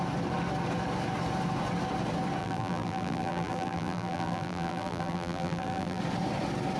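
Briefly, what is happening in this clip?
Coconut-husk shredding machine running steadily, driven by a small petrol engine, shredding husk into fibre. It gives a continuous mechanical din with a steady whine over it.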